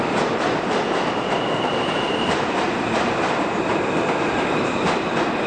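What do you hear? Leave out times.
An R160 New York City subway train pulling into the station and braking.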